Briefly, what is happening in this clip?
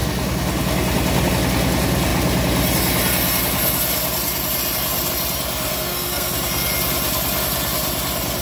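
Homemade bandsaw mill running steadily, its blade cutting teak planks.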